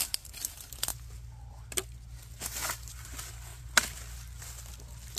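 Footsteps crunching through dry leaf litter and brush, with irregular snapping of twigs and rustling of leaves; a sharp crack about four seconds in is the loudest.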